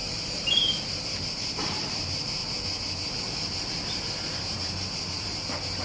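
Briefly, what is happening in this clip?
Steady, high-pitched drone of insects, with three short bird chirps rising above it.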